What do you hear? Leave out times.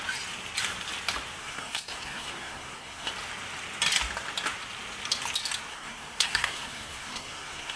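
Crab pieces sizzling in sauce in a wok while a metal spatula stirs them, with irregular scrapes and clinks of the spatula against the wok over a steady frying hiss.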